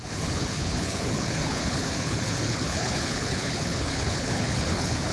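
Heavy surf from a large hurricane swell, waves breaking and washing in as a steady rush of white water with a deep rumble beneath it.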